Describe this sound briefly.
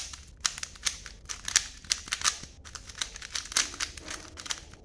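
A 3x3 speed cube being turned fast by hand in a timed solve.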